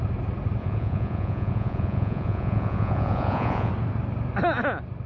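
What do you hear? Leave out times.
Motorcycle and loaded old sugarcane truck engines running on an incline, with a steady rush of road and wind noise.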